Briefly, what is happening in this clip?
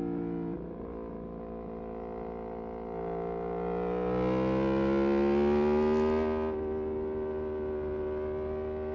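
Aprilia Tuono V4 Factory's V4 engine through an Arrow GP2 exhaust with the dB killer removed, running hard on track. Its pitch rises and falls with short breaks at gear changes.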